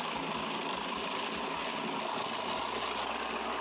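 Electric blender motor running steadily, with a constant whir, as it purées raw salmon, egg and cream into a mousse.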